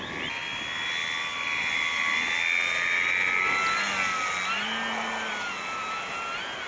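Electric motor and propeller of a Dynam Pitts RC biplane whining in flight. The whine grows loudest as the plane passes close by, then its pitch rises and falls with the throttle as the plane climbs away.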